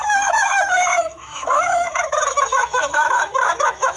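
A large dog making a weird warbling vocal noise. First comes one long wavering call, then after a short break a run of shorter, broken calls.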